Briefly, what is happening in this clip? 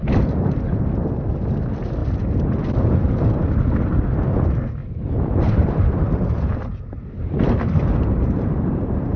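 Wind buffeting a GoPro Hero 6's microphone and tyre noise on a dirt trail as a Trek Stache hardtail mountain bike descends at speed: a loud, continuous rumble that drops away briefly several times.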